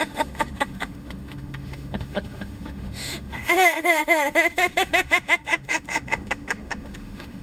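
A young girl in a fit of giggles: rapid, breathy bursts of laughter that swell into loud, high-pitched peals about three and a half seconds in, then trail off. A steady low hum runs beneath.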